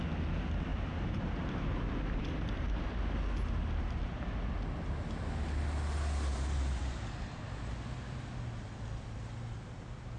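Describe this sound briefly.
Street traffic: cars passing on a two-lane road over a steady low rumble.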